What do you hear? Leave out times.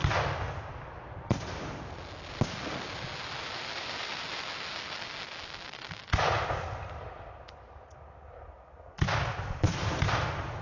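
Fireworks display.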